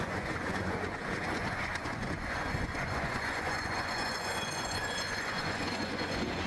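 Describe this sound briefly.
Steady rumble and clatter of a miniature ride-on railway train's wheels running along the track, heard from on board a passenger car.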